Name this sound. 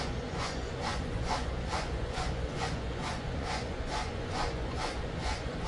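pet brush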